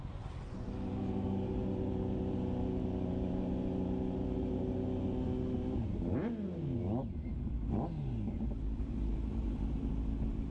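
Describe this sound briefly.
Motorcycle engines running on the move.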